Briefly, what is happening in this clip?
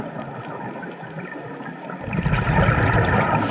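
Underwater camera audio of a scuba diver's regulator breathing: a steady wash of muffled water noise.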